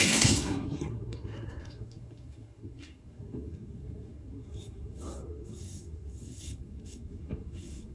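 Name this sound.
safety razor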